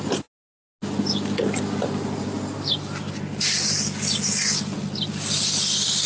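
Rustling hiss on a handheld phone's microphone as it is moved about, growing louder in the second half over a steady low hum, with a few clicks near the start. The sound cuts out completely for about half a second shortly after the start.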